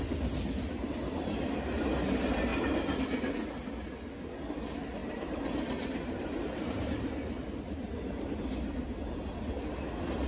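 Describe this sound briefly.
Freight train cars rolling past: double-stack container cars, boxcars and covered hoppers, their steel wheels rumbling and clacking over the rail joints.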